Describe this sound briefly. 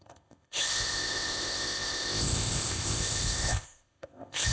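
Makita 18V cordless drill with a 2 mm bit drilling holes through a point-motor jig into the layout baseboard.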